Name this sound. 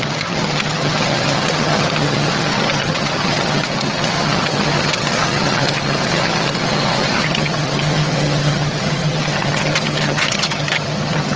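sizzling griddle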